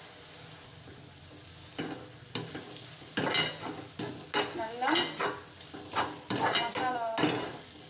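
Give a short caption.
Onion-tomato masala with spice powders frying in a metal kadai with a steady sizzle.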